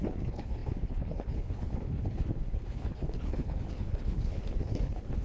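Wind buffeting the microphone over the low rumble of a Toyota Land Cruiser 120 driving on a gravel road.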